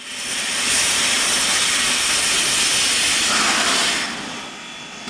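Steam locomotive letting off steam: a loud hiss that builds over about a second, holds steady, then fades about four seconds in, followed by a second, shorter hiss near the end.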